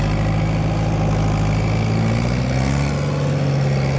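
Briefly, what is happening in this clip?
Fiat 70-66 tractor's four-cylinder diesel engine running steadily under way, heard from inside the cab.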